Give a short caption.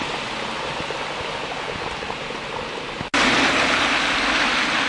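Steady rain falling.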